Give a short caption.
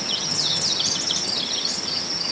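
Crickets chirping in a steady, evenly pulsed chorus over a constant hiss, with a few short bird chirps now and then.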